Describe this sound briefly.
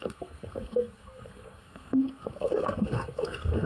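Underwater sound picked up by an action camera in its waterproof housing.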